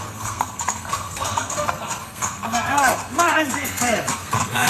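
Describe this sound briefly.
A horse's hooves clip-clopping steadily as it pulls a carriage.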